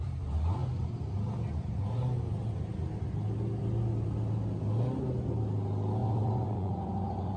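Audi RS6 Avant's twin-turbo V8 running at low revs as the car rolls slowly by: a steady, deep engine note that swells a little about half a second in and again near the end.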